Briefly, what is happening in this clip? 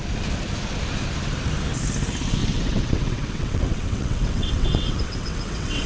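Busy road traffic passing close by: motorcycles, scooters, autorickshaws, cars and buses.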